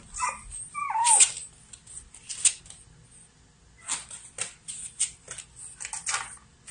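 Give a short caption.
Pug puppies whimpering and yipping in short, high-pitched squeaks, in two bouts.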